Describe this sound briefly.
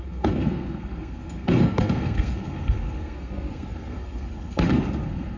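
Aerial firework shells bursting.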